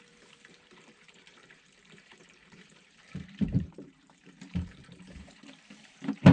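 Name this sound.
running liquid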